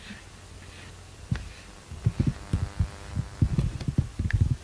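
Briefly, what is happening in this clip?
A cat rubbing its head and fur against the camera's microphone.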